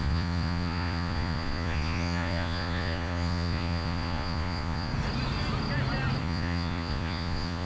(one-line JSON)
{"title": "Meylan, France - Weddings photos in the park", "date": "2013-06-15 18:05:00", "description": "There were 3 Weddings in the same time in the same place for making photos.", "latitude": "45.21", "longitude": "5.78", "altitude": "240", "timezone": "Europe/Paris"}